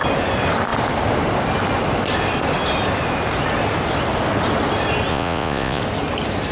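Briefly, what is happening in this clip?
Wild birds chirping and calling on and off over a steady hiss of outdoor background, with a few sharp clicks or pops scattered through.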